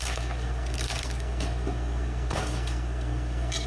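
A few sharp cracks and snaps from rotted, water-damaged plywood sheathing being pulled off and handled, the sharpest about two and a half seconds in, over a steady low hum.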